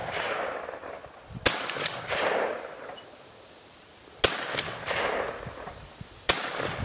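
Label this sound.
gunshots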